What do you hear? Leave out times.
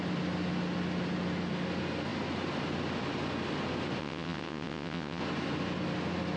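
Steady, loud engine-room drone of a ship's running auxiliary diesel engine and power pack, a constant hum with one steady tone. It is heard from inside the stopped main engine's open crankcase.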